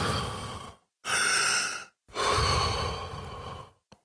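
A man breathing deeply and heavily into a close handheld microphone: three long breaths with short silent gaps between them, and a fourth starting near the end. These are the big breaths taken before trying a long run of words in a single breath.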